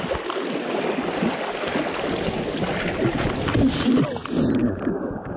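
Fast river current rushing and splashing along the side of an inflatable kayak held against a grate, with a few knocks against the hull. About four seconds in, the sound turns muffled.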